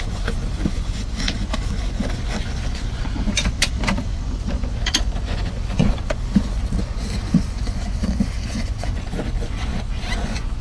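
Scattered clicks, knocks and rustles of hands fitting a cab seat back onto its base and straightening its fabric skirt, over a steady low hum. The sharpest knocks come a little past the middle.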